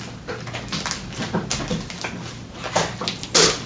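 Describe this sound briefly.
Short hisses of spray paint from an aerosol can sprayed onto water in a bowl, among clicks and knocks of cans and a plastic container being handled.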